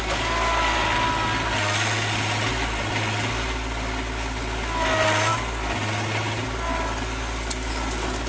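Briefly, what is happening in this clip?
Rural King RK25 compact tractor's diesel engine running steadily under the front loader, with a whine that comes and goes as the loader hydraulics work the pallet forks against a big log.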